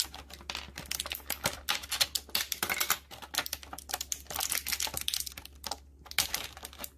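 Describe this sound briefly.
Clear plastic blister packaging crackling and crinkling as hands pull it apart and handle it: a dense, irregular run of small clicks and crackles.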